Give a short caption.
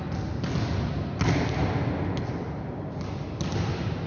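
Volleyballs being hit and bouncing off a gym floor.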